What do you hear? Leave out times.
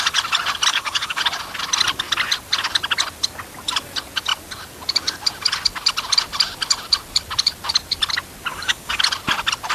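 A flock of red-necked phalaropes calling.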